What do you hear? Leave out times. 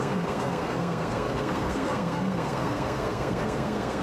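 Onboard sound of a narrow-gauge forest railway train on the move, a locomotive hauling passenger cars: steady running noise of the wheels on the rails and the engine, with a low note that wavers up and down.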